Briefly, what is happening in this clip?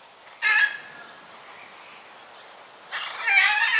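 Birds calling over quiet outdoor ambience.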